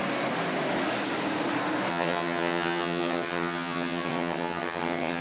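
Dirt late model race cars running at speed on a dirt oval, their V8 engines loud and continuous, the engine pitch swelling and falling as cars go past.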